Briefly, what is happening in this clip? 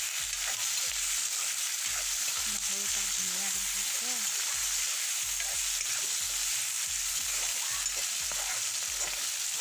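Raw chicken pieces, just added, sizzling steadily in hot oil in a karahi while a steel ladle stirs them.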